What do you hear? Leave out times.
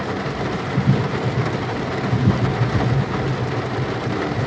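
Thunderstorm: steady heavy rain with rolling thunder.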